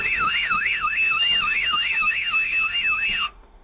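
Citroën Dispatch van's alarm siren sounding, set off by opening the armed van's rear doors. It is loud, a rapid up-and-down sweep at about four cycles a second with a steady high tone over it, and it cuts off suddenly near the end.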